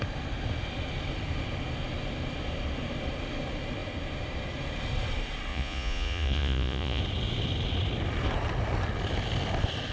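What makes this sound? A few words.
wind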